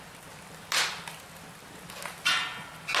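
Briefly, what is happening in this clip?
Wood logs burning in an open fireplace, crackling with sharp, irregular pops over a faint steady hiss.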